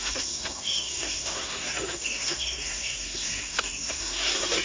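Close-up mouth sounds of a person eating: chewing and slurping long-stemmed leafy greens and poached chicken, with soft wet clicks every second or so. A steady high hiss runs underneath.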